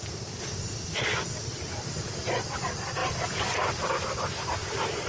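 Boxer dog panting and huffing in quick, irregular breaths as it noses through the plants, with a louder huff about one and a half seconds in and a run of short breaths in the middle.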